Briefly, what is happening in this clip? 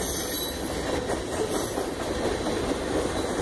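Freight cars of a passing train rolling by at close range.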